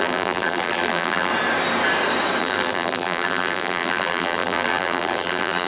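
VIA Rail stainless-steel passenger cars rolling slowly over curved track, with steady wheel squeal: a thin, high whine that sets in about a second in over the rolling noise.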